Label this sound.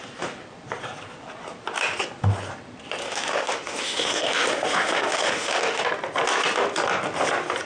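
plastic bag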